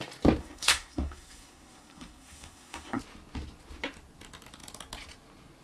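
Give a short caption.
A hardback sketchbook being handled and opened on a table.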